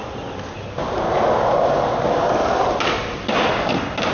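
Skateboard wheels rolling on concrete from about a second in, then four sharp clacks of the board against the ground in the last second and a half.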